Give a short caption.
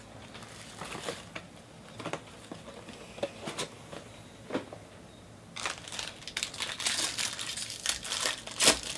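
Plastic trading-card pack wrappers crinkling and rustling as they are handled, in irregular bursts.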